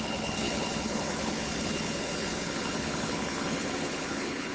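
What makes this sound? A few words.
diesel engine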